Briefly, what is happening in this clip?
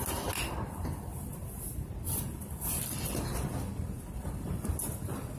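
A dog sniffing and snorting in short hissy puffs.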